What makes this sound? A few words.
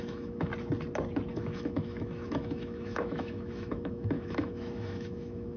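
utensils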